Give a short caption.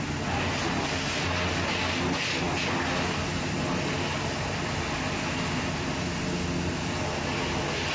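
High-pressure washer running steadily, its pump humming and the water jet hissing as it sprays a motorcycle.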